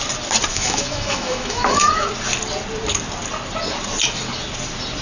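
Scattered clicks, taps and rustling as a takeout container of garlic rice is handled and the rice is pressed out onto a plate. There is a brief squeak about one and a half seconds in and one sharp tap, the loudest sound, about three and a half seconds in.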